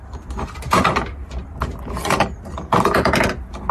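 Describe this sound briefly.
Small plastic tubs being nudged, flipped and tossed across a wooden hutch floor by pet lop rabbits: a long run of sharp, irregular knocks and clatters with short pauses between them.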